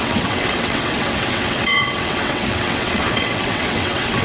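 Hands tossing halved Brussels sprouts in a glass mixing bowl, over a steady hiss. About two seconds in there is one sharp ringing clink against the glass, and a fainter one later.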